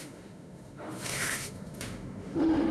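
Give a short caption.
Crisp deep-fried onion pakoda crunching and crackling as it is crumbled in the palm, in three separate crunches. The crackle is the sign that the fritters are fried crisp.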